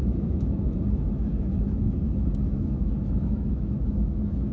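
Steady low rumble inside the cabin of an Airbus A320neo, its Pratt & Whitney PW1100G geared turbofans running, with a constant hum under the rumble.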